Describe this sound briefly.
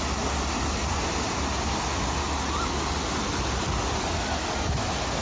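Steady rushing of water running through a mini-golf course's artificial stream channel, with a low rumble underneath.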